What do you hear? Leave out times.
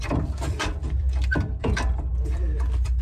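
Irregular metallic clicks and clinks of hand tools, a wrench and a screwdriver, working against a car's rear disc brake caliper. A few of them ring with a short ping.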